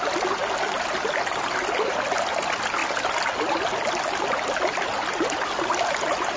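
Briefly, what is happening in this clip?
Thin stream of water falling from a bamboo spout, trickling and splashing steadily.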